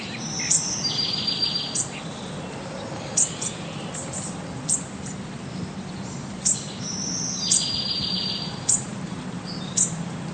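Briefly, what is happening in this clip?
Songbirds calling.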